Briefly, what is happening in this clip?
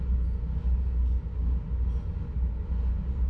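STOTEK electric pre-heater furnace running with a steady low rumble while it holds near its set temperature.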